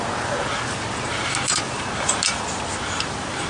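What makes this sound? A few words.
socket wrench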